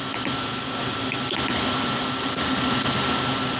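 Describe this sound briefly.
Typing on a computer keyboard: sharp keystroke clicks in a few short runs, over a steady background hiss.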